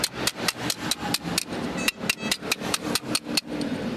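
Small hammer tapping rapidly and steadily on a strip of sheet metal laid on a wooden block, about four to five blows a second, with a brief metallic ring about halfway through.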